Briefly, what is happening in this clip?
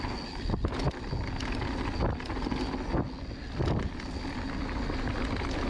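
Mountain bike descending a dirt singletrack at speed: a continuous rush of tyres on dirt and wind buffeting the microphone, with frequent clatters and knocks as the bike goes over bumps. A steady high tone runs through it, dropping out briefly a few times.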